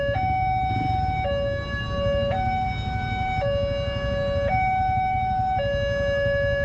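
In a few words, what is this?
crossing alarm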